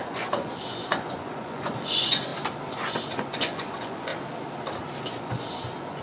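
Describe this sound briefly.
Rough collie puppies' claws clicking and scrabbling on wooden block steps and the floor as they climb and play, with short scraping rustles.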